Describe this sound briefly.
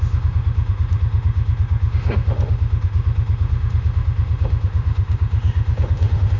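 Farm vehicle engine idling with a rapid, even throb.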